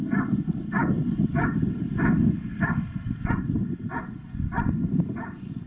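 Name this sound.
dog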